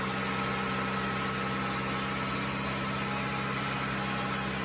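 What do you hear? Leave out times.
John Deere 2755 tractor's four-cylinder diesel engine running steadily, heard from the operator's seat just behind the exhaust stack.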